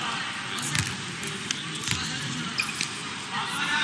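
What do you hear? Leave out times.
Sports-hall crowd chatter with a few ball bounces.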